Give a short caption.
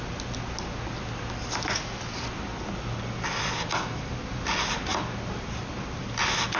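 A miniature knife slicing a carrot on a tiny wooden cutting board.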